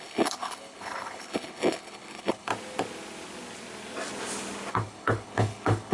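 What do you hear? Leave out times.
A hammer tapping on the top of a jeweler's saw frame, driving its tang down into the wooden handle.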